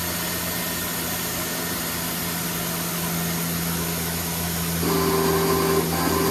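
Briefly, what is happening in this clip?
MultiCam MG-205 CNC router homing its axes: a steady low machine hum as the carriage travels along the gantry.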